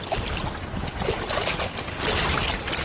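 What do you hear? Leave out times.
Wind buffeting the microphone in gusts over the steady rush of river water.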